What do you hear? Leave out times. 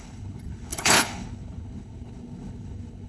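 Knife sawing through a toasted bread sandwich, the crisp crust crackling and crunching in irregular strokes.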